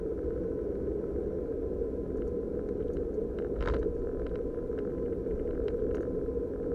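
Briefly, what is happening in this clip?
Cabin noise of a Suzuki Jimny JB23 on the move: its small three-cylinder turbo engine and tyre noise make a steady low drone. A few short knocks or rattles sound over it.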